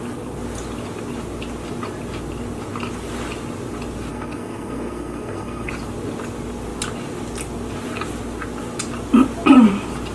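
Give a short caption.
Close-miked chewing and wet mouth sounds of people eating chicken tacos, with scattered faint clicks over a steady low hum.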